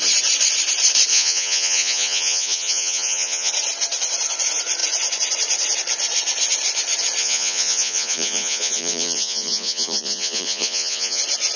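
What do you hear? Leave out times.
Nestling birds in a cardboard box making a continuous, loud, raspy hissing chorus, with a few brief lower-pitched calls now and then.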